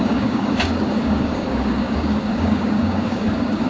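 Steady machinery hum of the International Space Station's cabin ventilation and life-support fans, with a low uneven throb underneath and a single faint click about a second in.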